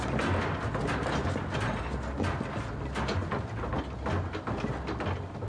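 A loaded wheeled cabinet rattling and clattering as it is pushed over bumpy dirt ground, with many irregular knocks and clicks.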